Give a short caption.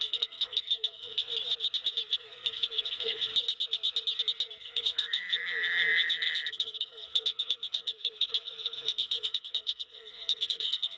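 Night chorus of frogs calling in a pond: a continuous high, rapid trill over a lower, steadily pulsing note.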